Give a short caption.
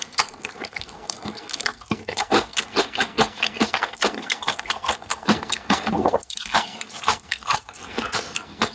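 Close-miked eating of jjajang (black bean sauce) noodles and rice: dense, irregular wet chewing and mouth clicks.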